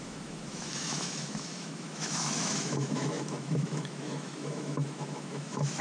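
Rustling handling noise in three swells, with a few short, light knocks of a metal cooking pot and utensils being moved.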